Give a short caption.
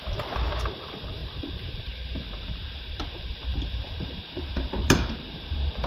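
Scattered knocks and clicks of hands working inside the rear door of a VW Polo 9N3 with its trim panel off, parts knocking against the bare metal door frame.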